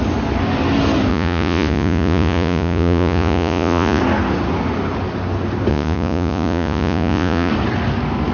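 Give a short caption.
Several dirt-track hobby stock race cars' engines running at low speed and idling together: a steady, loud rumble with pitches that rise and fall as engines rev.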